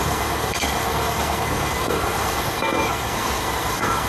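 Cast iron brake drums knocked together and set down on a concrete floor: a few sharp metal clanks with a brief ring, the loudest about three seconds in.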